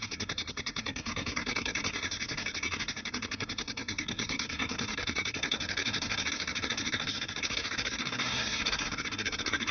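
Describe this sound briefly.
Old tractor engine running steadily with a rapid, even firing beat, its speed wavering slightly at times.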